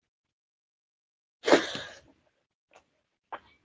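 Mouth sounds of a person eating rice by hand: one loud, short, wet mouth noise about one and a half seconds in as a mouthful is taken, then a few soft chewing clicks near the end.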